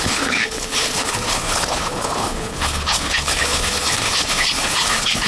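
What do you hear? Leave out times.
A dog panting, with a couple of short whines.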